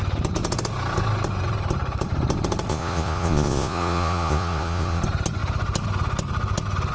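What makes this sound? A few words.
motorcycle engine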